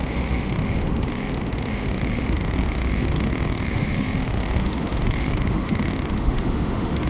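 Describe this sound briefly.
Steady low outdoor rumble.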